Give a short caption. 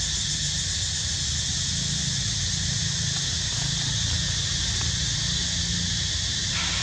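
Steady high-pitched chorus of forest insects, unbroken throughout, over a low rumble.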